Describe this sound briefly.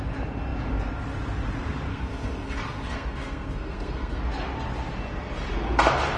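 Steady low rumble of workshop background noise.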